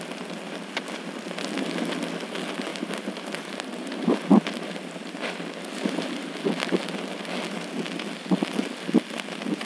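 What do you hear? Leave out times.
Open wood fire crackling and sizzling under whole fish grilling on a bamboo spit: a steady hiss full of small ticks.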